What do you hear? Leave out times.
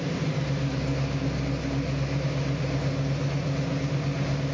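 461 cubic-inch Pontiac stroker V8 with a hydraulic roller camshaft running on an engine dynamometer. It holds a steady speed around 2,000 rpm for about half the time.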